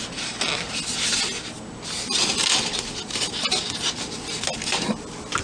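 Hands rubbing and pressing a wet egg roll wrapper against a foam plate: uneven soft scraping and rubbing, with a few light knocks, the loudest about halfway through.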